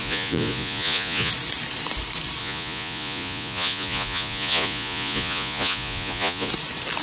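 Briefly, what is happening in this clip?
Foil booster pack wrapper crinkling as it is pulled from the box and torn open, in a run of irregular sharp crackles over a faint steady hiss.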